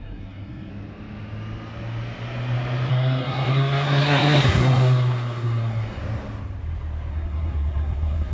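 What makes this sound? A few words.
motorcycle engine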